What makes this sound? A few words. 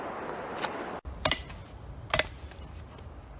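knife carving wood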